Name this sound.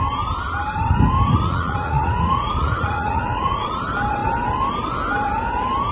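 siren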